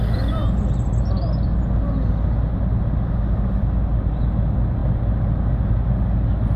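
Articulated lorry's diesel engine running steadily at low revs as the truck manoeuvres slowly, a deep even rumble. A brief knock near the end.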